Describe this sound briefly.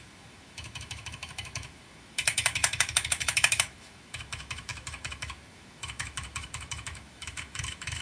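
Typing on an Ajazz AC064 mechanical keyboard with Outemu Silent Lemon switches, XDA PBT keycaps and a neoprene-dampened case.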